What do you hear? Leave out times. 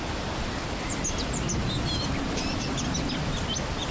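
A shallow rocky stream running over stones with a steady rush of water. Small songbirds chirp in short bursts over it several times.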